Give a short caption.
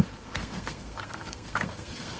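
Soft rustling and handling of a cloth helmet bag with a helmet inside.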